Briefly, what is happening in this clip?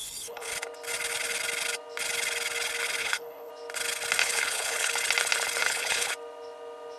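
A rotary tool grinding the steel cross-pein hammer head, a high whine that wavers in pitch.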